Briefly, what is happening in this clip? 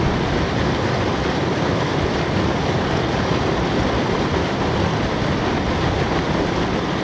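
Steady rush of water running over rocks.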